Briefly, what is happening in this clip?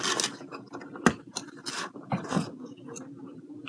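Plastic LEGO bricks clicking as they are handled and pressed together, a few sharp separate clicks with soft rustling in between.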